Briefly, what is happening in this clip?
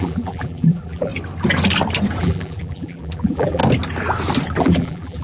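Water slapping against a small fiberglass boat's hull.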